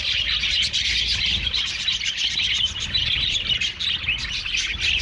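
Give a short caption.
A flock of budgerigars chattering and chirping continuously, a dense, busy warble of many birds at once.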